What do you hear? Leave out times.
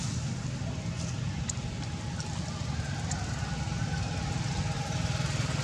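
A steady low engine-like rumble, as of distant road traffic, with faint scattered ticks over it.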